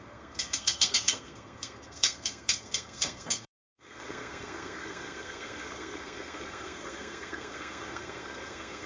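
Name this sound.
running water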